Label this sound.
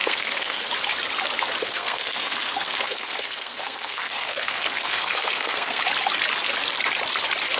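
running water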